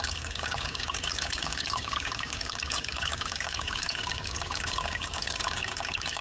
Genappe, Belgique - Spring
A small spring flowing from the ground near the Ry d'Hez river.
Genappe, Belgium, April 2017